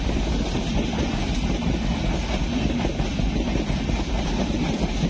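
LHB passenger coaches of an express train passing at speed close by: a steady, loud rush of wheel and rail noise with a heavy low rumble.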